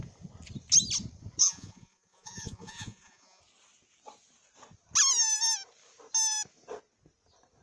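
A rubber chicken squeak toy being chewed by a dog: a run of high, pitched squeaks, several short ones in the first three seconds and a longer one about five seconds in, with soft chewing and rustling noises under the early squeaks.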